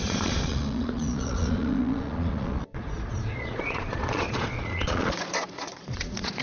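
Birds chirping in the background, then several sharp clicks and knocks as a cork is handled against a plastic kayak hull and pushed into its drain-plug hole.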